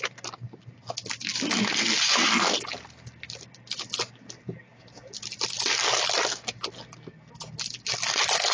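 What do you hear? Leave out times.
Foil trading-card packs being torn open one after another.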